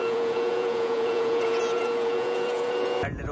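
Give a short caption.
Inside a moving bus.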